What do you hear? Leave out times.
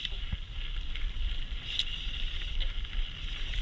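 Mountain bike tyres rolling over a gravel path.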